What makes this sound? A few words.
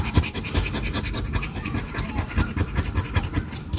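scratch-off ticket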